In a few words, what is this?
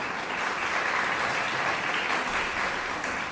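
audience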